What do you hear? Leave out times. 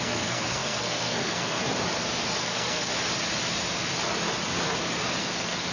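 Pressure washer spraying water onto a car's bodywork: a steady hiss of spray over the hum of the pump motor.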